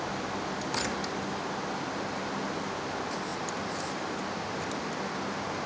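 Steady background hiss with a faint low hum. There is a single sharp metallic click about half a second in, and a few faint ticks around the middle, from hands working at the shaft end of a multi-stage centrifugal pump.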